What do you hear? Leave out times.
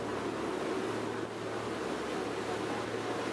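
Boat underway: a steady low engine drone under a loud, even rush of water along the hull.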